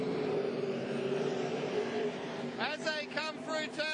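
Winged sprint car's V8 engine running hard on the dirt track, holding a steady pitch that sags slightly a little past two seconds in. A man's commentary starts about three seconds in.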